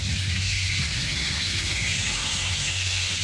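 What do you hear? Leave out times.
Red rock cod pieces frying in hot oil in a pan over a wood fire, a dense steady sizzle.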